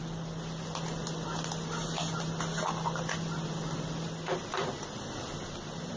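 Plastic screw cap of a small acrylic paint jar being twisted off by hand, a scatter of sharp light clicks, followed by two louder clicks close together. A low steady hum runs underneath and stops about two-thirds of the way through.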